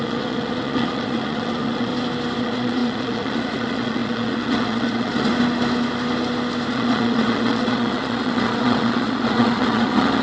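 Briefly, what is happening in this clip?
A self-propelled forage harvester chopping maize for silage.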